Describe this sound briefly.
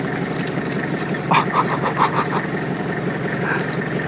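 A vehicle engine idling with a steady low hum.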